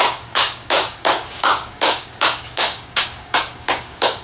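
A person clapping their hands: about fifteen sharp claps at a steady, even pace, nearly three a second.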